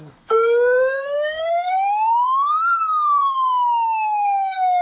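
Police-style wailing siren: it starts abruptly about half a second in, rises in pitch for about two and a half seconds, then falls slowly.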